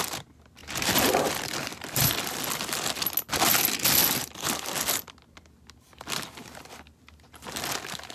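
A plastic zip-top bag crinkling while loose 7.62×39 rifle cartridges clink together inside it as it is picked up and shifted, in several bursts over the first five seconds, with one sharp knock about two seconds in. Softer handling of small cardboard ammo boxes follows.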